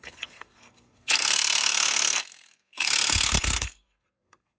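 Cordless impact wrench hammering in two bursts of about a second each, with a short pause between them. It is driving a homemade puller bolt into the primary drive clutch of a Polaris RZR Trail S 1000 to press the stuck clutch off its shaft.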